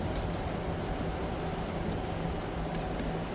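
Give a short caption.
Claw crane machine's winch motor humming steadily as the claw lowers on its cable toward the plush toys, with a click as it starts.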